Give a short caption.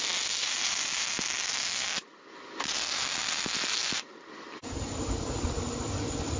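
Wire-feed welder arc crackling and hissing steadily in two welds.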